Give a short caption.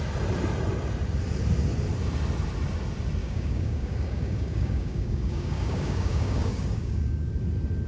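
Sea waves washing onto a beach.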